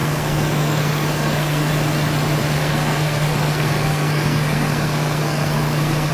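Steady low hum with an even hiss as an N scale model freight train runs along the track.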